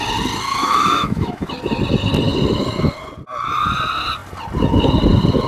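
Honda SP125 BS6 motorcycle engine pulling in gear, with a high whine from the primary drive gear that rises in pitch as the bike speeds up. The whine drops out briefly about halfway, then rises again. It comes only in gear, not when revved in neutral, and the mechanic puts it down to the primary drive gear.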